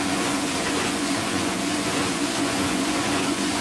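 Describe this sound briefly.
Vintage KitchenAid Superba KDS-15 dishwasher in its first pre-rinse: water spraying and splashing around the tub and racks over the steady hum of the wash motor. A clear plastic sheet stands in place of the door.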